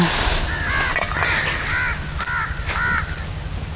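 A bird calling faintly outdoors: a run of about six short, arched calls over two seconds, starting a little after a second in, with a few sharp clicks among them.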